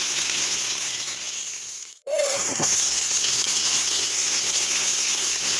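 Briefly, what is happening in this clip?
Heavy rain pouring steadily, a dense even hiss.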